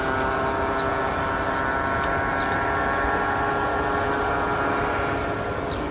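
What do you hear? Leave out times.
Insects chirring steadily outdoors, a fast high-pitched pulsing that carries on throughout.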